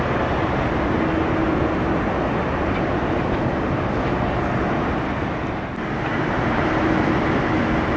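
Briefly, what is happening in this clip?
Steady rumbling noise of jet aircraft engines.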